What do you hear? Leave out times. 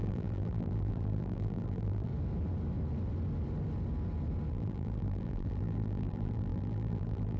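Jet airliner engines at takeoff thrust heard from inside the cabin during lift-off and climb-out: a loud, steady roar with a deep rumble and a few steady whining tones.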